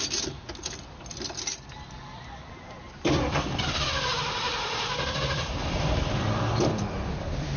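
Keys jangling at the ignition, then about three seconds in the 1974 Mercury Montego's 351 Cleveland V8 starts and settles into a steady idle, with a sharp click near the end.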